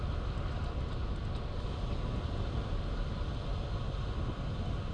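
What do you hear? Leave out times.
Steady wind noise on the microphone of a camera riding on a moving road bike, with a constant low rumble.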